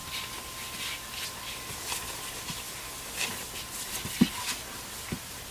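Puppies and their mother stirring on newspaper bedding: faint soft rustling and shuffling, with a brief, sharper little sound about four seconds in and a softer one a second later.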